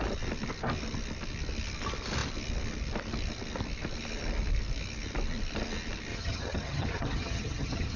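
Cross-country mountain bike rattling over a rough rocky trail: steady tyre and drivetrain noise with scattered knocks and clanks from the chain and frame as it hits rocks.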